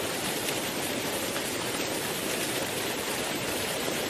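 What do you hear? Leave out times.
Waterfalls pouring into a river and the river running over rocky rapids: a steady, unbroken rush of water.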